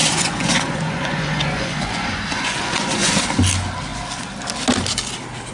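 Hamsters scrabbling over crumpled newspaper and tissue bedding while tugging at a piece of food: scattered crackles and rustles of paper, with a sharp knock about four and a half seconds in.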